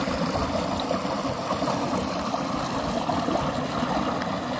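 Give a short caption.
Small, shallow stream babbling over rocks: a steady sound of running water, with a few brief low thumps.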